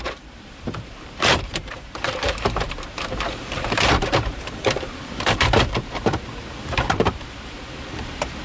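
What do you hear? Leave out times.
Plastic dashboard trim of a Toyota HiAce being worked loose by hand: irregular clicks, knocks and rattles of the panel and its clips, over a steady hiss.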